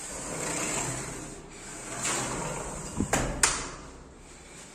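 A large sliding window sash pushed along its track: a rolling rumble that swells twice, then two sharp knocks about three and a half seconds in as the sash meets the frame.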